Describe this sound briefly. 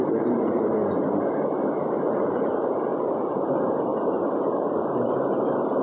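A steady, dull rushing noise with no distinct events.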